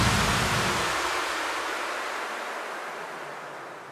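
Hardstyle track's closing noise wash: an even hiss that fades out steadily, its bass dropping away about a second in.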